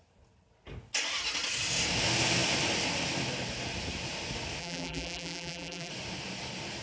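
A vehicle engine starting about half a second in, running up briefly, then settling to a steady idle.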